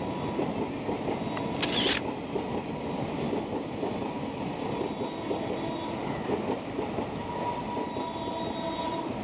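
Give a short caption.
Indian Railways passenger coaches running past on the track: a steady, loud rumble of wheels on rails.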